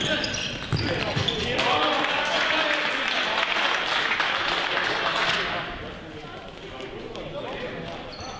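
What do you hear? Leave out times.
Futsal game sounds in a sports hall: players' shouts and voices mixed with repeated thuds of the ball being kicked and bouncing on the hard court floor.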